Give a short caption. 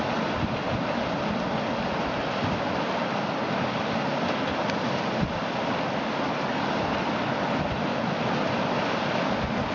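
Steady rush of whitewater churning through a river rapid, with wind buffeting the microphone.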